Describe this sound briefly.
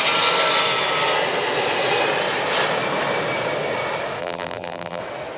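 Airbus A340-300's four CFM56-5C turbofan engines at takeoff thrust during the takeoff roll, a jet roar with a high engine whine.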